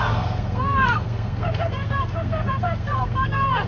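Short, high-pitched excited cries and exclamations from the people landing a large rock bream, over a steady low hum.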